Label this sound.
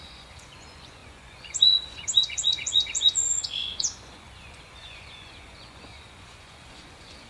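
bird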